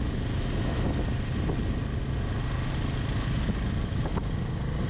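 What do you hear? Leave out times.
A vehicle's engine running on the move at a steady pitch, with road and wind noise; the engine note shifts a few times.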